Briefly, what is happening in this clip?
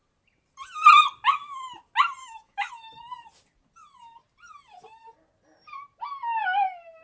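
Puppy crying: a string of high whines and short yelps, most falling in pitch.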